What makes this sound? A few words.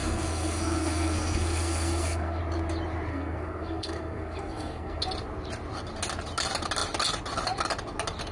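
spray can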